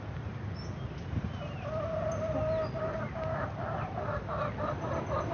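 Chicken clucking faintly: one drawn-out note about two seconds in, then a quick run of short clucks, about four a second.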